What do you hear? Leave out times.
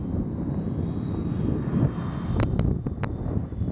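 Twin electric motors and propellers of a radio-controlled F7F-3 Tigercat model on landing approach and rollout, over a rough, noisy rumble.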